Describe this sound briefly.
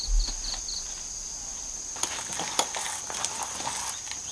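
Insects: a steady high-pitched drone.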